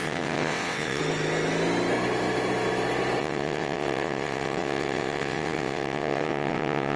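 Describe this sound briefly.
Custom-built 100cc fuel-injected two-stroke race engine running on its first start, with small changes in engine speed.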